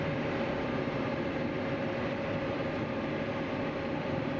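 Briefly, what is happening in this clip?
John Deere 4830 self-propelled sprayer running steadily, heard from inside its cab: an even mechanical hum with a steady whine through it.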